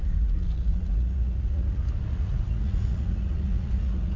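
Truck engine and drivetrain heard from inside the cab while driving on a dirt trail: a steady low hum.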